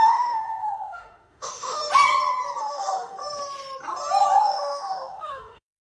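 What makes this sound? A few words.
dog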